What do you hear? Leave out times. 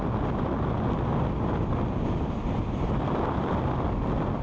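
Wind buffeting a car-mounted action camera's microphone over the steady rumble of a car driving on a paved road.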